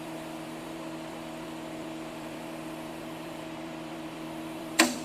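A switched-on MIG wire welder humming steadily at idle, with a few fixed tones. A single sharp click comes near the end.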